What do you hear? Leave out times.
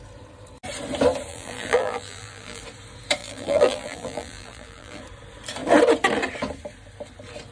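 Raw rice pouring into an aluminium pressure cooker.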